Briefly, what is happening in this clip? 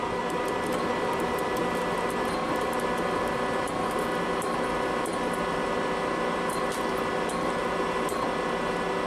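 A twist drill cutting a tap-drill hole in a steel block, the machine's motor whining steadily with scattered ticks from the chips.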